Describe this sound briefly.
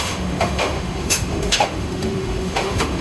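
Metal spatula clinking and scraping on a flat steel griddle as roti canai are turned, a string of sharp clicks at irregular intervals over a steady low kitchen rumble.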